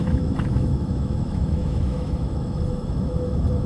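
Portable gas stove burner running on a low flame under a covered cup of boiling water, a steady low rush with a faint hum. A light tap or two near the start as the plastic rice tray settles on the cup.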